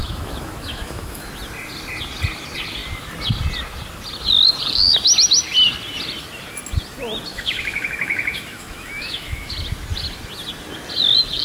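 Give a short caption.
Outdoor birdsong ambience.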